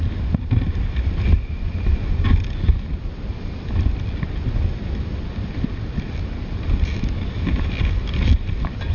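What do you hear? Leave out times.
A dog sled running over snow: a steady scraping rumble from the runners on the track, with wind buffeting the microphone.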